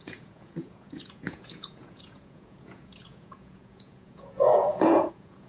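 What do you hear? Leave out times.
Close-miked eating sounds: soft chewing and small wet mouth clicks.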